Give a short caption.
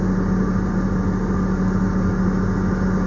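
Heavy-equipment diesel engines running steadily, heard from inside a machine's cab.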